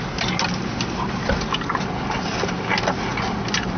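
A person biting into a sub sandwich on wheat bread and chewing it: faint, scattered crunches and wet mouth clicks, a few to each second.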